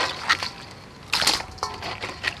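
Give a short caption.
Hands mixing and squeezing chopped raw blue crab in a stainless steel bowl: the shell pieces crackle and click against each other and the bowl at irregular moments.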